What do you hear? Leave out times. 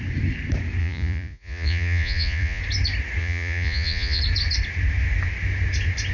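Small birds chirping in short calls.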